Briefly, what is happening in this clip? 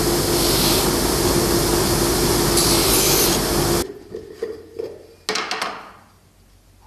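Bench grinder with a wire wheel running steadily with a constant hum, a small forged steel buckle piece held against the spinning wire brush so the hiss swells and fades.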